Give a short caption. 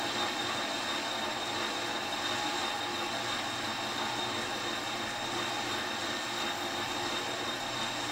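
Metal lathe running steadily with a constant motor and gear whine.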